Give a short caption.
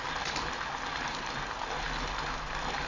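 Shimano Alfine 8 (SG-S501) planetary hub gear running under pedalling, a steady quiet mechanical sound from its internal gears on their original factory grease. A sharp click from the handlebar shifter marks each gear change, about six of them; the hub itself makes no sound when shifting.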